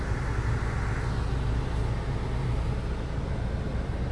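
Steady low hum inside a Honda CR-V's cabin, with a soft rustle of the phone being moved about a second in.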